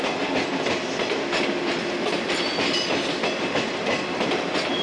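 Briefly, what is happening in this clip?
JR West 115-series yellow electric train, two three-car sets coupled, running past with its wheels clacking in quick rows over rail joints and pointwork.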